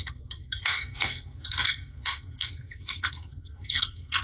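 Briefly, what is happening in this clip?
Hard plastic clicks, taps and snaps from handling and unfolding a folding plastic phone-screen magnifier stand with a flat lens panel: sharp clicks come one at a time and in quick clusters of three or four, with short pauses between.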